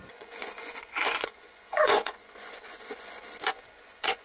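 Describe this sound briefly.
Metal meat grinder parts being handled and scrubbed in a tub of liquid.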